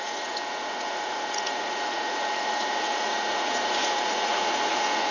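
Steady buzzing drone with a held high tone, slowly growing louder.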